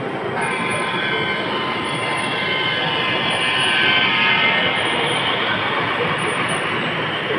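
HO-scale model diesel locomotive and its loaded hopper cars running past on the track. A high-pitched whine of several tones starts about half a second in, grows loudest as the locomotive passes about four seconds in, then fades.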